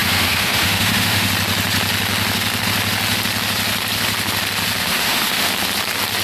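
Heavy rain falling on a wet road, with the low, steady pulse of an engine running underneath.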